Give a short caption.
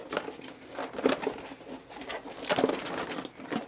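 Cardboard keyboard box being handled: scattered knocks and scrapes of cardboard.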